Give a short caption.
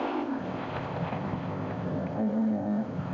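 Rally car engines, Audi Quattros among them, revving hard and dropping back again and again through gear changes as the cars slide over a loose stage surface.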